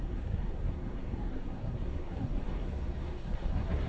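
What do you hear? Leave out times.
Low steady rumble of distant aircraft engines droning.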